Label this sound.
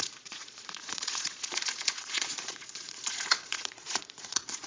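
mailer envelope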